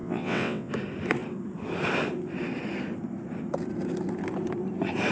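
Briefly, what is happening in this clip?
A person breathing heavily close to the microphone, several loud breaths in and out, with a few sharp clicks and rustling.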